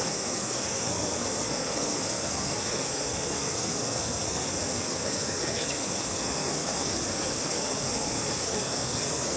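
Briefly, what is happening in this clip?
A steady, high-pitched chorus of summer insects over the rushing of a flowing river.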